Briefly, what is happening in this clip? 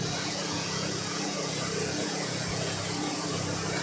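Steady hiss of blowing air with a low hum under it, from a hot air rework station running at the bench.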